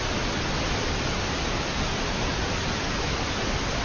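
TV static hiss, a steady even noise that starts with a short sharp click and cuts off abruptly near the end.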